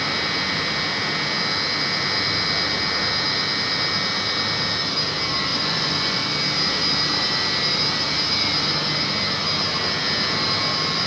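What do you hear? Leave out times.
Electric motors driving the chiller plant's chilled-water pumps, running.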